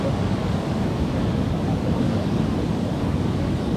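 Steady, loud rushing noise with no breaks, heaviest in the low end: the open-air noise of wind and surf at a seaside site.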